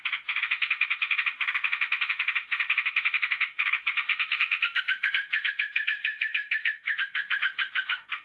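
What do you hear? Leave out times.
Female yellow-vented bulbul in agitated calling: a long, loud, fast rattling chatter with a wavering pitch, broken by a few short pauses. This is the 'ngamuk' female call that keepers use to draw a male bulbul into singing.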